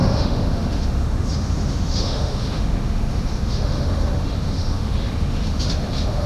Mariánské Radčice, Tschechische Republik - Martins and Black Redstarts in the Morning
Sunday morning in front of the monestary.
Mariánské Radčice, Czech Republic